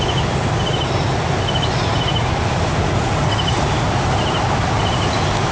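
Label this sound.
outdoor ambience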